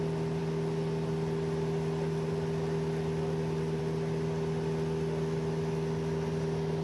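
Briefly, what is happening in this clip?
Steady drone of a high-wing light aircraft's engine and propeller in cruise, heard inside the cabin, holding one pitch throughout.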